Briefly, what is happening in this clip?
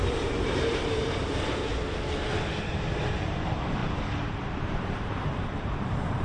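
Boeing 777-300ER's GE90 turbofans on final approach, passing close overhead: a steady jet roar with a deep rumble and whining fan tones that slowly fall in pitch.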